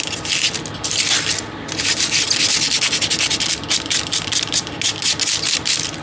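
A hand rubbing quickly back and forth over a sheet of translucent brown paper laid on a journal page, a dry scratchy swishing several strokes a second. There is a brief pause about one and a half seconds in, and the rubbing stops shortly before the end.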